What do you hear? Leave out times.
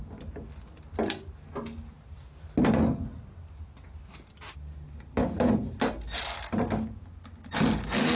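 Red cordless ratchet's motor running in stop-start bursts as it drives bolts.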